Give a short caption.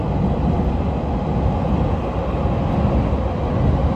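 Train passing close by.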